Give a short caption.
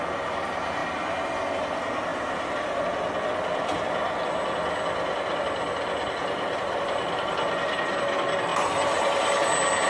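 CNC gear hobbing machine running, its hob cutting a gear under flowing cutting oil: a steady mechanical hum with several held tones and a faint high whine.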